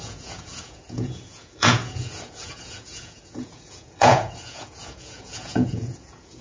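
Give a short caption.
Wooden rolling pin rolling out a stuffed paratha on a floured board.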